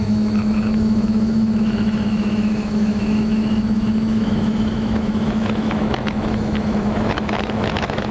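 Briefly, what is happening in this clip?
Vintage snowmobile engine running steadily, a constant-pitch drone with a noisy mechanical rush that swells at times.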